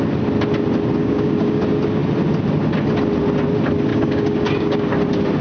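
Cab interior of a Mercedes-Benz Actros SLT heavy-haul tractor driving on a wet forest road: a steady diesel engine and road drone with a held humming tone, and a few short clicks and knocks.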